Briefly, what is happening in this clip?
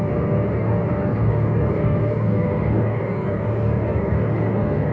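Engine and machinery drone of the Hakone pirate sightseeing ship Victory, heard on board while it cruises: a steady hum with a low, pulsing note and higher steady whines.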